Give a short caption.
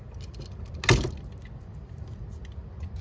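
Hands working electrical wire and hand tools at a switch box: scattered sharp clicks and snips with light metallic jingling of wire and switch hardware.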